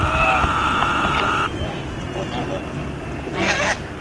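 A Kholmogory goose gives one short honk near the end. Before that, a steady high tone runs and stops a little under halfway in.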